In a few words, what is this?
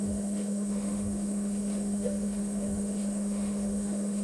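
machine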